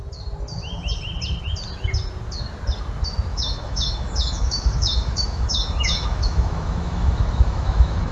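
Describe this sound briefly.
Small songbirds singing: fast repeated high trills and chirps, over a steady low rumble.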